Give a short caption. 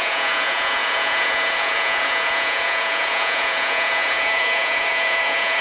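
Handheld hair dryer running steadily on high at close range, a rush of air with a steady whine from its motor, blowing hot air onto a motorcycle fairing to soften a sticker's adhesive.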